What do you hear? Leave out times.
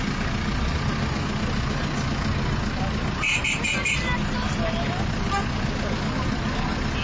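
Vintage truck engines running, with one old truck pulling slowly away across the lot, under the chatter of onlookers.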